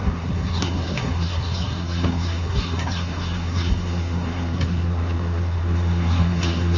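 Outdoor ambience of a steady low hum under runs of short high chirps, about three a second, with a few light clicks as the stick trigger of a brick-and-board deadfall trap is handled.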